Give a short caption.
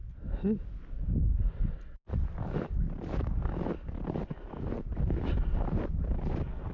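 Wind buffeting the microphone in a steady low rumble, with irregular crunching of snow and rustling of gloves and clothing as fishing line is handled.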